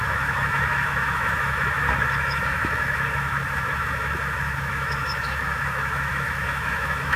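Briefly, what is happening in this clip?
Tipper truck engine idling steadily with its bed raised.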